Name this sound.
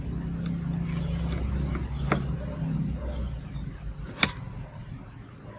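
screwdriver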